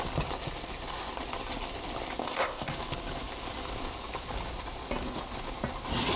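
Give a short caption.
Tomato sauce sizzling steadily in a hot pan while a slotted spoon spreads it over steaks, with a few sharp clicks of the spoon against the pan.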